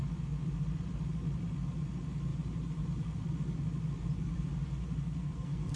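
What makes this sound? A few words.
room tone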